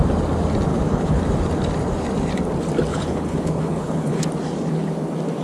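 Steady wind on the microphone over water moving against a fishing kayak's hull at sea, with a few faint clicks and drips.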